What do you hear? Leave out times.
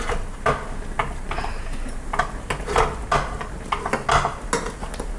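A metal spoon clinking and scraping against a frying pan while basting a snapper head with its simmering braising liquid. Irregular sharp clicks, a few louder knocks among them, over the bubbling of the liquid.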